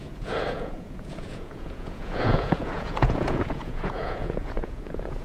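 A hiker breathing hard in heavy puffs while climbing a steep slope in snow under a loaded pack, with footsteps in the snow between breaths.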